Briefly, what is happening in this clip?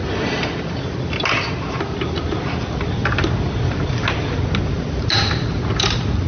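Hand ratchet wrench clicking as it turns a bolt on an alternator mount in an engine bay. A few separate clicks and knocks come first.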